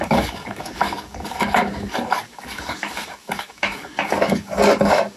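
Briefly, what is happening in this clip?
A long screwdriver backing a small screw out of a tobacco filling machine's metal bracket: irregular light scraping and clicks of the blade working in the screw head.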